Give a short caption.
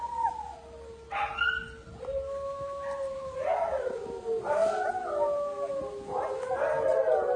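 Husky puppy howling.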